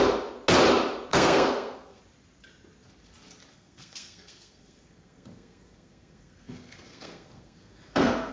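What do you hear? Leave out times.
Wooden mallet striking a wooden-handled timber-framing chisel, chopping waste out of a bridle-joint slot in a four-by-four rafter.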